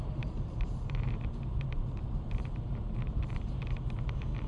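Car driving, heard from inside the cabin: a steady low engine and road rumble, with scattered light ticks and rattles.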